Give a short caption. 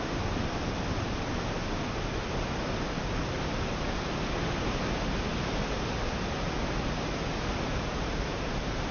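Steady rushing noise with a deep rumble underneath, even throughout.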